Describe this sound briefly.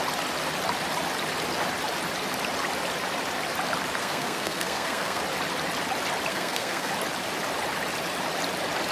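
Steady rushing of a flowing stream.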